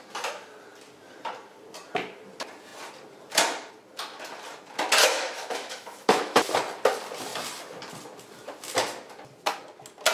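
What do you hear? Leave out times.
Plastic clicks and clacks of a Nerf blaster being handled and its clip magazine loaded, with scattered knocks at uneven intervals.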